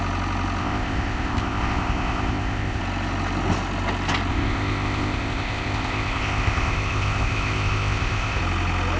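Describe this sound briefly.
JCB 3DX backhoe loader's diesel engine running steadily under hydraulic load as the backhoe digs.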